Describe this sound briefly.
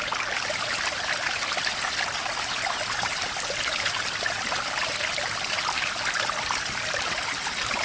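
Small natural spring-water trickle running steadily, a light, high splashing babble.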